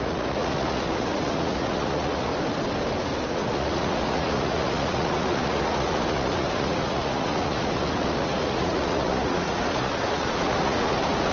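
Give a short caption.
Electric E-flite Sukhoi RC plane in flight, heard from on board: a steady rush of wind over the airframe mixed with its electric motor and propeller running, with a faint steady tone underneath.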